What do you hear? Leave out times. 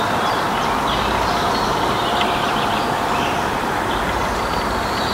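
Rural outdoor ambience.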